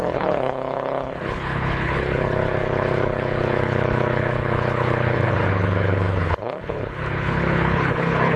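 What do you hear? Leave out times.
Turbocharged 2004 Subaru Forester XT flat-four engine pulling hard through the gears of its 5-speed manual.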